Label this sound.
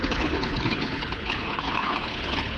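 forklift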